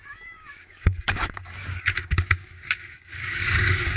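A brief high squeal, then sharp knocks and clatter against the camera from about a second in, and a loud rush of snow scraping over it near the end as the snowboarder tumbles in the snow.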